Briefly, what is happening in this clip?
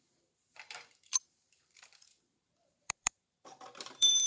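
Hitachi TRK-8240RM boombox being handled.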